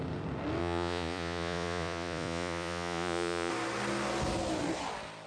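Drag race car engine at full throttle making a pass down the strip, its pitch climbing about half a second in and holding high, then fading near the end as the car pulls away.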